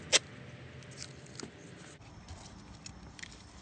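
Masking tape being handled and pressed down onto a hard plastic ball: two sharp snaps right at the start, then a few faint crackles.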